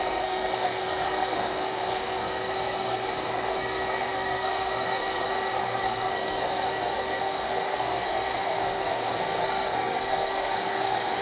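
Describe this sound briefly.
Handheld hot air gun (heat gun) running steadily, drying wet watercolor paint: an even rush of blown air with a constant whine.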